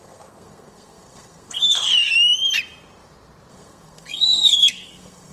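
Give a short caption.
Three-week-old umbrella cockatoo chicks giving begging calls.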